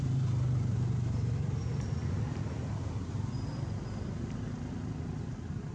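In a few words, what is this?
motor vehicle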